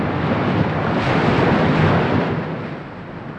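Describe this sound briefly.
Ocean surf breaking on a beach.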